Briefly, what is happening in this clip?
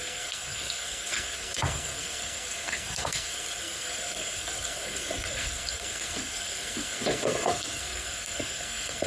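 Sliced onion frying in a little oil in a pot, a steady faint sizzle.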